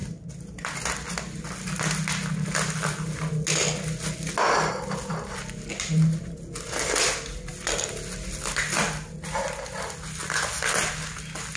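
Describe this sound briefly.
Packaging being cut and torn off a steel motorcycle exhaust header pipe with a box cutter: irregular scraping, ripping and crinkling of tape, cardboard and plastic, broken by sharp clinks and knocks as the metal pipe and cutter hit the tiled floor.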